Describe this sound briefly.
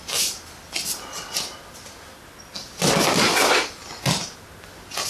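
Karate uniform snapping and swishing with fast punches and a kick, with bare feet stepping on the mat: a string of short sharp rustles.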